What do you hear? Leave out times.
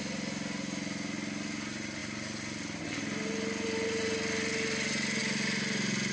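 Early-1970s Sears Custom-7 garden tractor's engine running steadily as the tractor drives across the lawn.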